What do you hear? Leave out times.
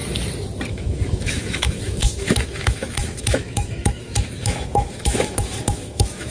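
A stone roller rubbed back and forth on a stone grinding slab (shil-nora), grinding cumin seeds into paste.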